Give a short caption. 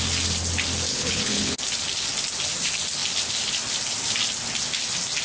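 Steady rain falling on tiles: a continuous hiss made of many fine drop patters.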